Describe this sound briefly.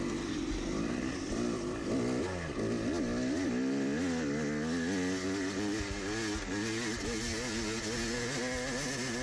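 Yamaha 250 cc two-stroke dirt bike engine heard on board, revving up and down as the bike rides and climbs a steep hill trail, with the pitch rising and falling continually.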